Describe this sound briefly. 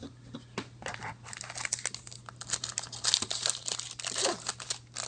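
Trading cards being shuffled and set down with light clicks and taps.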